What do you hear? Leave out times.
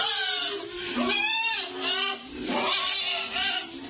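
Pigs squealing.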